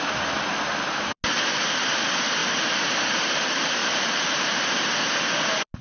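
Rushing water of a waterfall and a cascade tumbling over rocks: a steady, loud rush that cuts out for an instant about one and a half seconds in, resumes, and stops abruptly near the end.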